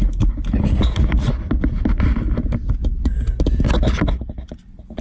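Close handling noise: clicks, knocks and rustling from power cables and a clear plastic inline fuse holder being handled near the microphone, over a low rumble. It quietens about a second before the end.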